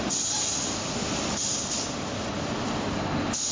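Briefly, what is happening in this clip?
Yuzkor automatic section-painting line running: a steady, loud machine hum.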